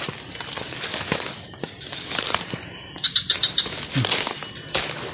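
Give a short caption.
Footsteps and rustling through grass, dry leaves and undergrowth, in irregular crackles, with a steady high-pitched insect drone behind them.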